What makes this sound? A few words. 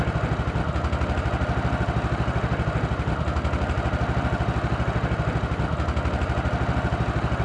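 engine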